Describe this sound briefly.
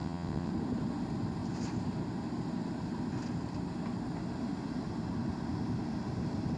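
Diesel engines of JCB 3DX backhoe loaders running steadily under load as they dig and load soil.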